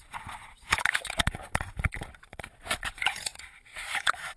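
Water splashing and churning over a GoPro camera as it plunges into the sea from a tipping banana boat, with many rapid knocks and crackles as water hits the camera housing.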